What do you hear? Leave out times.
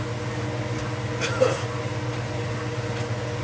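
Whirlpool Supreme belt-drive top-loading washer in its spin, the basket and agitator turning together, with a steady motor and drive hum.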